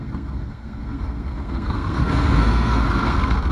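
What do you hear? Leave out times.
Kawasaki KLR 650 single-cylinder engine running as the motorcycle rides along a paved road, heard as a steady low rumble with wind noise on the camera microphone.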